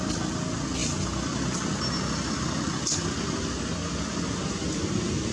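Steady low rumble of outdoor background noise, with a few brief faint high chirps about a second and about two and a half seconds in.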